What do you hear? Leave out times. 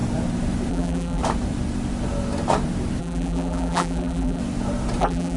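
Printer printing.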